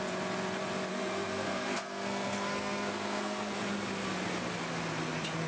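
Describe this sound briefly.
Saloon race car's engine heard from inside the cockpit, running hard at racing speed.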